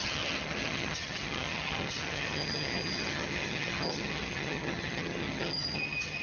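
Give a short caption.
GWR 2800-class 2-8-0 steam locomotive 2807 and its coaches rolling past along the platform.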